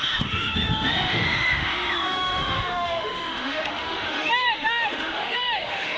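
Young spectators shouting and calling out, several high-pitched voices overlapping, with long drawn-out shouts in the first half and shorter calls later on.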